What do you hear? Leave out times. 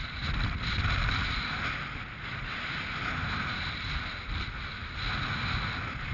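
Wind buffeting the microphone over surf washing and fizzing across a shallow rocky reef, the wash swelling and ebbing.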